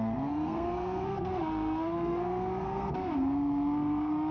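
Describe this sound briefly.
Nissan 370Z's 3.7-litre V6 heard at the tailpipe through an ISR exhaust with resonated test pipes, Y-pipe and single exit, while driving. It pulls up through the gears with three upshifts, each dropping the pitch.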